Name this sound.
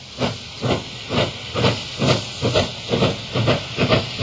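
steam locomotive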